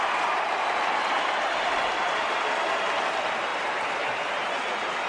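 Football stadium crowd cheering, heard in television broadcast audio: a loud, sustained roar as the crowd goes up, easing slightly near the end.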